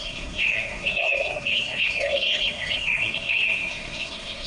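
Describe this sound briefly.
Several wild birds singing and calling, with quick, chattering high phrases over a few lower, softer notes. A low rumble comes and goes.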